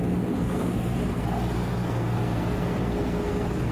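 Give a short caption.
Cessna 172S in cruise descent, its four-cylinder Lycoming engine and propeller running steadily, heard from inside the cabin as an even drone with rushing air.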